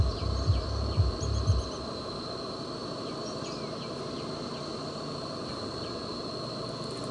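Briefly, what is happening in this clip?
Insects droning on one steady high-pitched note.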